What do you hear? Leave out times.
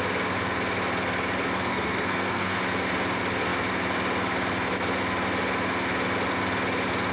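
Film projector running, a steady mechanical whirr with a constant hum.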